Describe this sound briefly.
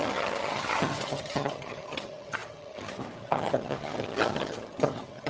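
Clear plastic bag crinkling and cardboard packaging being handled, a run of rustles and light knocks with several louder crinkles spread through.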